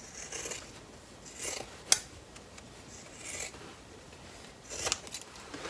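Scissors trimming the seam allowance of a sewn fabric bag: several quiet, separate snips through the layered cloth, with one sharp click about two seconds in.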